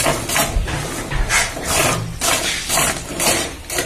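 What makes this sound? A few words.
milking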